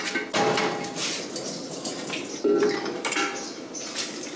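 Kitchen clatter: three sharp knocks of kitchenware, each with a short ringing tone, about half a second in, near the middle and again soon after, over faint water sounds.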